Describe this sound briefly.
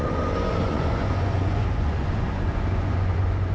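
Motorcycle engine running at low road speed, with wind and road noise over it.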